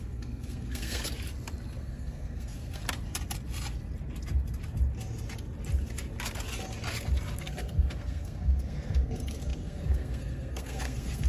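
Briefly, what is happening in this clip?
Steady low rumble of a car interior, with scattered short rustles and clicks.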